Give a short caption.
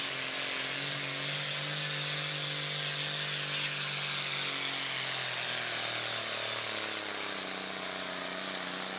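John Deere 4430 pulling tractor's engine at full throttle as it drags the weight sled down the track. It holds a high, steady pitch.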